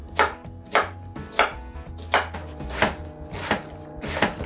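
Chef's knife dicing a sweet onion on a wooden cutting board: about seven sharp chops, roughly one every two-thirds of a second.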